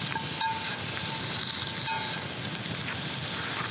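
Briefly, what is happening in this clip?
Steady rain hissing on the shelter, with a wood fire crackling under a cast iron skillet.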